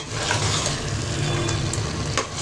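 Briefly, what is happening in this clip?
Steel spatula stirring fried chicken pieces through sizzling masala gravy in a stainless steel pot, with irregular clicks and scrapes of metal against the pot over a steady sizzle.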